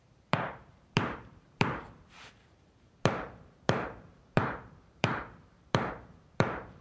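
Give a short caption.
Steel-headed hammer striking end-grain blocks of hand-split shortleaf pine in a wooden brick floor.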